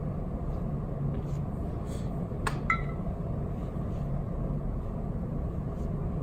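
Steady low room hum, with one short clink that rings briefly about two and a half seconds in.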